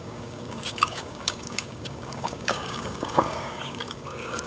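Eating at close range: metal spoons clink and scrape against a bowl of rice, a few sharp ringing clinks among them, with chewing and mouth sounds.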